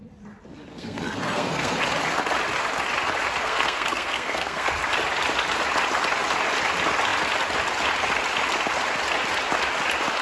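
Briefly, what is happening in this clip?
Concert hall audience applauding.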